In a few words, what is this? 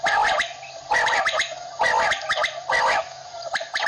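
quail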